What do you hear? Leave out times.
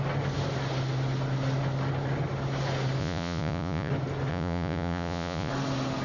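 Marshall threshing machine running, belt-driven by a 1928 Marshall steam engine: a steady, loud humming drone from the spinning machinery.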